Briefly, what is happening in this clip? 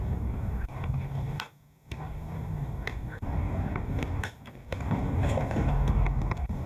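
Softball bat striking tossed softballs.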